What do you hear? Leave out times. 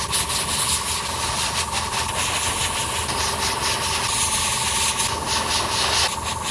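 Gravity-feed airbrush spraying a first base coat of paint onto small plastic model parts: a steady hiss of air and paint that swells and eases in short pulses, over a steady hum.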